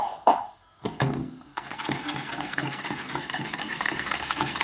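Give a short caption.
A wire whisk beating a thick egg-yolk and yogurt mixture in a plastic bowl.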